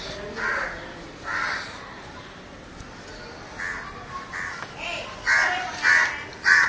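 Crows cawing: a series of short caws with gaps between, the last three loudest and coming in quick succession near the end.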